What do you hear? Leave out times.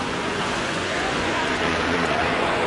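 Steady crowd hubbub of many indistinct voices.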